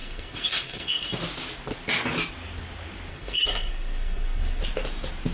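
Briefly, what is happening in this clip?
Packaging of a spare GoPro battery being handled and opened.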